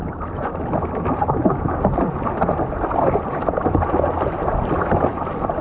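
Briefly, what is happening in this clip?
Water splashing and rushing against an Epic V7 surfski's hull under steady paddle strokes.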